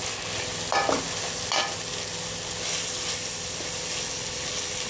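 Chicken and vegetables sizzling softly in a frying pan as they are stirred, with the stirring spoon knocking sharply against the pan twice, about a second in and again near two seconds.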